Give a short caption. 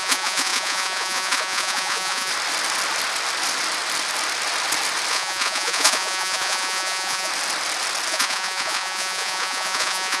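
Steady hiss of a bicycle rolling along a paved path, heard through a camera mounted on the bike, with scattered light rattles and clicks from the bike and mount.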